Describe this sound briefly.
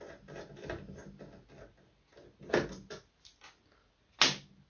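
Screwdriver turning out small screws from a circuit board inside a portable power station.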